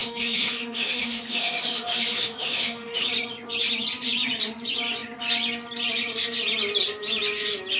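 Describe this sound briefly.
A flock of budgerigars chattering and squawking in a constant stream of rapid short calls.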